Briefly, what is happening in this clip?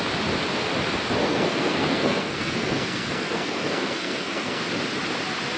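Loud, steady rush of a tall waterfall pouring over a cliff, a dense roar of falling water with no breaks.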